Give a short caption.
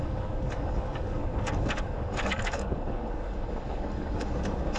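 Steady rush of wind and riding noise on the microphone of a moving bicycle.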